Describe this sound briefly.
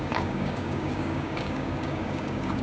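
Thick gram-flour batter with chopped onion, tomato and spices being worked by hand in a bowl after a little water is added: soft wet squishing.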